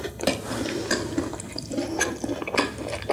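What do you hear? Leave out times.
Close-miked crinkling and crackling of a foil wrapper as an Oreo egg-shaped chocolate is unwrapped and handled. After a brief silence, this gives way to dense mouth sounds of biting and chewing the chocolate.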